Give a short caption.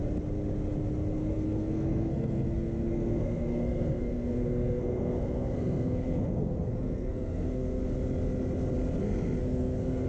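Can-Am Maverick X3 Turbo RR side-by-side driving along a gravel road. Its turbocharged three-cylinder engine runs at a steady cruise, its pitch drifting slowly up and down with the throttle, over a constant low rumble from the moving vehicle.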